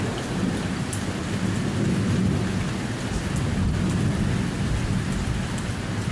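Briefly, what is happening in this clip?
Steady rain falling during a thunderstorm.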